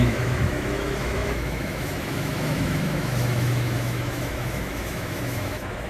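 Cordless T-blade beard trimmer running with a steady buzz.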